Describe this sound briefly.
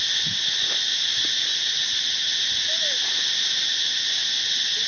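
A loud, steady chorus of insects making a shrill, unbroken drone.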